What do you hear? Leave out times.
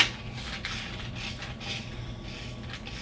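Diecast pull-back toy cars being handled on a toy road track: a quick run of clicks, rattles and knocks.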